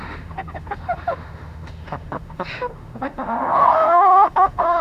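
Backyard chickens clucking close by as they crowd for mealworm treats, with scattered short calls and one louder, drawn-out, wavering call a little past three seconds in, followed by more short clucks.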